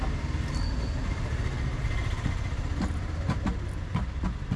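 Steady low rumble of road traffic, with a few light clicks in the second half.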